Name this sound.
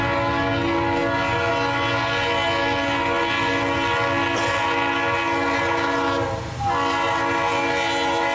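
freight train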